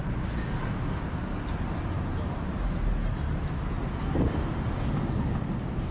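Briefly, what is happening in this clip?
Busy city street ambience: a steady low rumble of road traffic from the avenue, with passing pedestrians' voices now and then.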